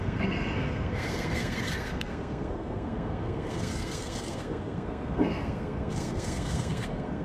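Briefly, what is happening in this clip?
Spinning reel being cranked in repeated short spells, each a brief whirring burst, while a hooked fish is played in. Under it runs a steady rush of wind and surf on the rocks.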